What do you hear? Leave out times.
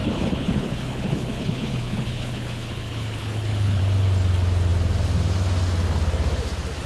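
Rain on a vehicle's cab and windshield over its engine running.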